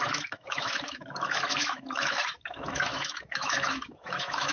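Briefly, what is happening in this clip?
Electrolux LTM15 15 kg top-load washing machine agitating a load of clothes at its maximum water level: water sloshing and churning in an even rhythm of surges as the agitator works the load.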